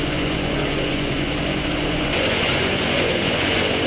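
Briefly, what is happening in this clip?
An AutoGyro gyrocopter's Rotax flat-four engine runs steadily with its pusher propeller while the aircraft taxis.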